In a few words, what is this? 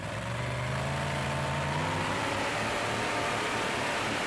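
tractor engine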